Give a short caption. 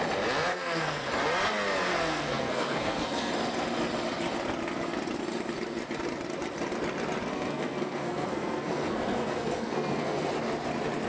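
Engines of Fiat 128- and 147-based racing saloons idling and being blipped as the cars creep past one after another, with the pitch rising and falling on the throttle now and then.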